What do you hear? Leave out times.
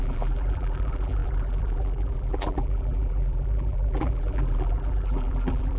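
Steady low hum inside a parked car, with a few sharp knocks and clicks from the driver's door and seat as a person gets out and climbs back in.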